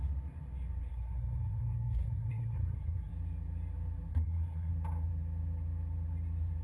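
Pinzgauer off-road vehicle's engine running with a steady low rumble and a faint steady whine, with one sharp knock about four seconds in.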